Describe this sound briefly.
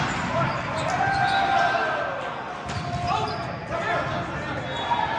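Indoor volleyball game in an echoing gym: players' indistinct voices and calls, with the ball bouncing and being struck now and then.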